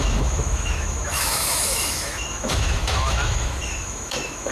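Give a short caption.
Crickets chirping in the background: a steady high trill with short chirps repeating evenly, over a low rumble.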